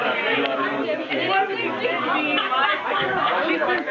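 Several people talking over one another at once, a steady babble of indistinct chatter with no single voice standing out.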